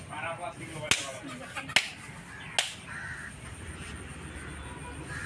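Four sharp knocks, roughly a second apart, over a murmur of voices; near the end a low rumble sets in.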